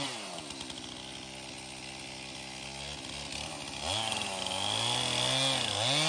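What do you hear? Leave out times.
Stihl two-stroke chainsaw revving up and dropping back to idle, again and again.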